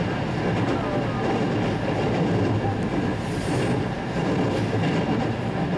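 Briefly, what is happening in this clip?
Running noise of a JR West 221 series electric train heard from inside the passenger car: a steady rumble of wheels on rail throughout.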